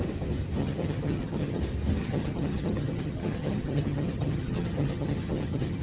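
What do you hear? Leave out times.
A long freight train of open wagons rolling past at speed: a steady, loud rumble and clatter of steel wheels on the rails.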